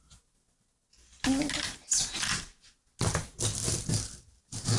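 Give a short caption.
Plastic toy noodles from a Yeti in My Spaghetti game clattering and scraping as they are pulled out by hand and gathered into a pile.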